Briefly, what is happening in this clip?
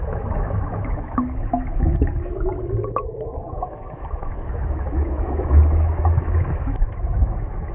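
Underwater ambience picked up by an action camera's waterproof housing: continuous muffled rushing and gurgling of water moving over the housing, with low rumbling knocks.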